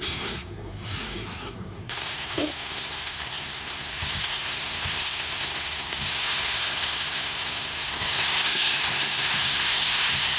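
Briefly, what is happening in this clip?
Marinated pork belly sizzling as it is stir-fried with tongs in a stainless steel wok, with jeyuk seasoning sauce added.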